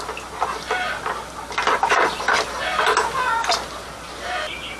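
Short clucking calls of hens, with sharp clinks of metal utensils against a plastic bucket; the loudest clink comes a little past two seconds in, with a few more about a second later.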